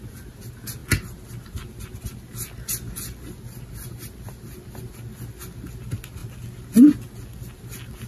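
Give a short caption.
Foam sponge brush stroking back and forth over a metal tray: faint, soft scratchy brushing.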